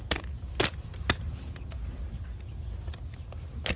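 Hoof nippers snapping through the thick, overgrown horn of a donkey's hoof wall: four sharp cracks, three in the first second and a half and one near the end.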